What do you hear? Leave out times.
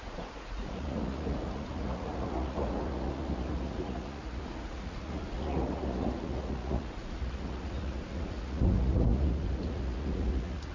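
Steady rain.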